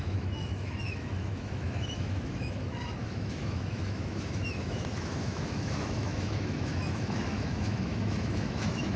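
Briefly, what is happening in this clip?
Norfolk Southern double-stack intermodal freight train passing at close range: a steady rumble and rattle of steel wheels on the rails, with scattered short high squeaks.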